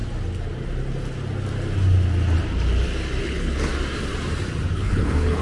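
Street ambience dominated by a low rumble, which swells about one and a half seconds in.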